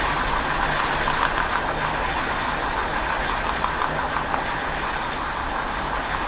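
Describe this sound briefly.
Shimano Alfine 8 (SG-S501) eight-speed planetary hub gear whirring steadily in eighth gear as the wheel turns.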